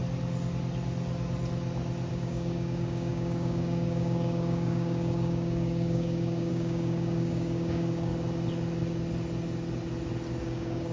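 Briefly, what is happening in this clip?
Cessna 182 Skylane's piston engine and four-bladed propeller droning steadily overhead, a low hum with a fast, even throb in it.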